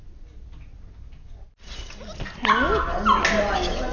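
Small dog whimpering and yipping, starting about two and a half seconds in, after a stretch of faint room tone.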